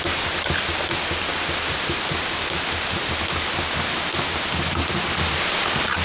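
Screwdriver turning out a small screw from a sheet-metal cover, giving faint, irregular ticks and clicks over a low steady hum.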